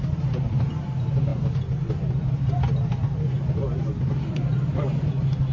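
A vehicle engine running with a steady low hum, under faint voices.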